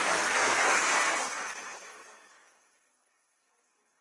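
Audience applauding, the clapping fading out steadily from about one and a half seconds in until it is gone about three seconds in.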